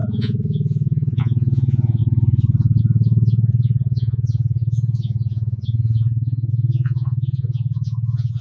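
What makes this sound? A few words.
rooster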